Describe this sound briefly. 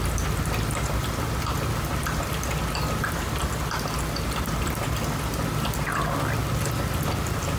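Cat lapping water from a tall tumbler: faint, irregular little wet clicks and drips.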